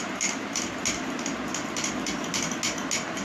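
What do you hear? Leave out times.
Metal spoons clinking and scraping against ceramic mugs while crushed Oreo cookies are mashed and stirred into milk. The clinks come fast and in runs.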